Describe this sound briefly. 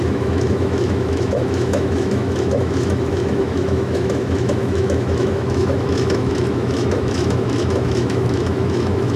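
Washing machine running: a steady motor hum over a low rumble, with a faint, even rhythm from the turning drum and an occasional small click.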